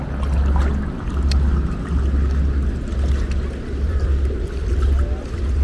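Small waves lapping in the clear shallows of a lake, with a few faint splashes, under a low wind rumble on the microphone that swells and fades every second or so.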